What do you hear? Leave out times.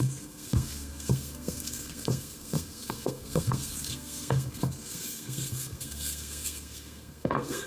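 A wooden rolling pin rolling and knocking on tart dough on a wooden board.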